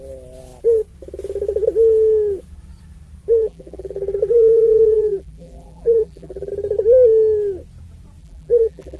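Puter pelung, a long-voiced Barbary dove, cooing: a short note, then a long drawn-out coo held on one low pitch that drops off at its end. This happens about four times, and the last coo is the longest, at over two seconds.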